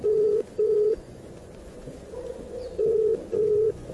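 Ringback tone of an outgoing mobile phone call heard through the phone's speaker: two double rings, each a pair of short steady low beeps, a couple of seconds apart, while the call waits to be answered.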